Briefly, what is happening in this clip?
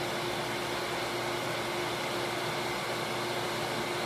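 Small benchtop disc sander running steadily: a constant motor tone over a loud, even hiss, while small plastic slider pieces are shaped against the spinning disc.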